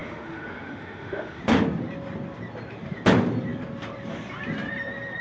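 Two sharp shots from compressed-air apple cannons, about a second and a half apart.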